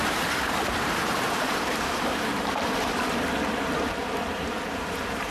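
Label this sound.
waves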